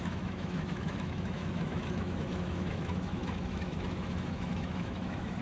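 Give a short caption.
Kubota DC-105X rice combine harvester's diesel engine running steadily, a constant low drone with no change in speed.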